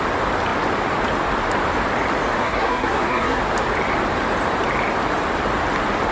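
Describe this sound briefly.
Steady rushing noise of water.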